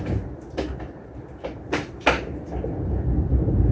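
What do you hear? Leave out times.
Heavy rain heard from indoors through a window.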